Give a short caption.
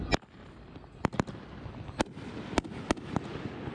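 Consumer fireworks going off.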